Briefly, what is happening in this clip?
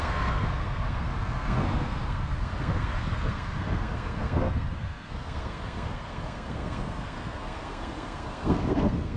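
Wind buffeting the microphone in uneven gusts, heavy low rumble rising and falling, over the sound of cars on the street alongside.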